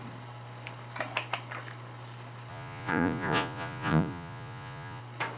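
Light clinks and clatter of objects being handled, with a louder cluster of knocks about three seconds in, over a steady low hum from the powered-up laser cutter.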